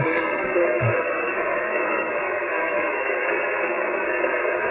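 Steady hiss and static from an Icom HF transceiver's speaker as the main dial is tuned across a quiet band with no stations heard, the sound cut off above the narrow single-sideband passband. Two soft low thumps come in the first second or so.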